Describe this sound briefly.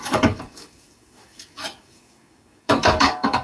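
Sheet steel being handled and worked on a bench: irregular short bursts of scraping and rattling metal, with pauses in between.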